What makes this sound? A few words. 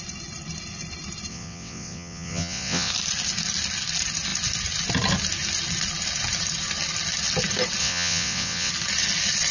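frying food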